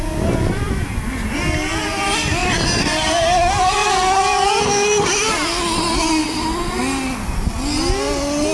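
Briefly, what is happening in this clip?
Small two-stroke nitro engines of two Traxxas RC monster trucks, a T-Maxx and a Revo, buzzing and revving up and down in pitch again and again as they drive.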